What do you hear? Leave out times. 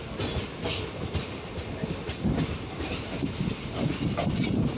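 Passenger train coaches running on the track.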